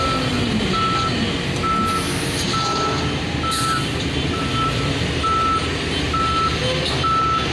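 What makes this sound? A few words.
reversing alarm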